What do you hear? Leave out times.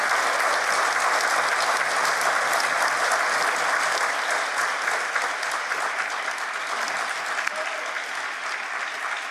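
Audience applauding steadily.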